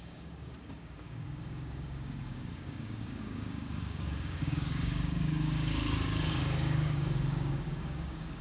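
A motor vehicle passing close by: its engine rumble and hiss swell over several seconds, are loudest about five to seven seconds in, then fade.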